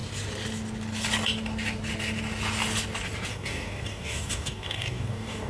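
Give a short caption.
Hands handling and folding a paper circle into a cone.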